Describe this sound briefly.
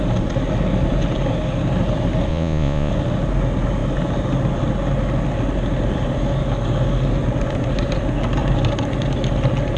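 HO scale model train running along the track: a steady motor whir and wheel-on-rail rumble with faint scattered clicks, carried through the train the camera rides on.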